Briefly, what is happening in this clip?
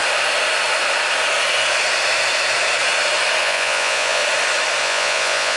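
Hand-held hair dryer running steadily on hot air, warming a Brother KH801 knitting-machine carriage that will not knit properly.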